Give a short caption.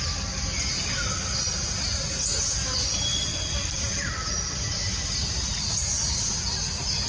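Outdoor woodland ambience: a steady high insect drone over a low background rumble, with scattered short falling chirps and calls and a couple of faint clicks.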